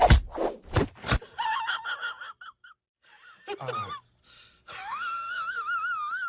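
A rapid run of loud strokes, a hand quickly patting a cat's fur, stops about a second in. Then come high, wavering vocal calls: short ones, one that slides down low, and near the end one long call with a trembling pitch.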